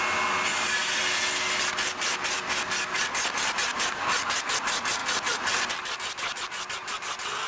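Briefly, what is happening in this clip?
Flex 24V brushless inline circular saw making repeated crosscuts through 2x12 lumber. Its motor whine sags under load during each cut and recovers between cuts, over a steady hum from a shop vacuum on the dust port.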